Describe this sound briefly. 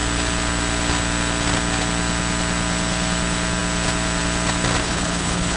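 Low, steady electrical mains hum made of several fixed tones, with a few faint ticks scattered through it.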